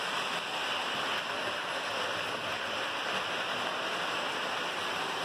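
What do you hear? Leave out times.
Lionel postwar O-gauge toy train running around a three-rail layout: a steady, unchanging rumble and whir of its motor and wheels on the tubular track.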